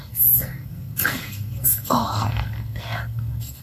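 A woman whispering softly and faintly, broken into short breathy bits, with a few small clicks between them.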